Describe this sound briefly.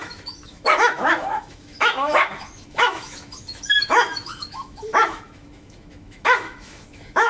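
Dogs barking and yipping in short, irregular bursts as they wrestle in rough play.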